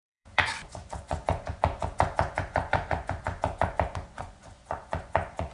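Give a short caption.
Kitchen knife rapidly mincing raw yellowtail (hamachi) on a plastic cutting board, chopping it nearly to a paste.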